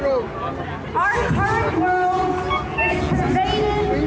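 A young woman's voice reciting aloud from a written text, drawn out on a few long held notes in the middle, with crowd babble behind.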